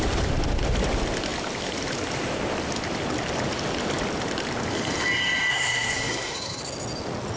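Soft steady hiss of falling water, with a brief high ringing tone a little past the middle.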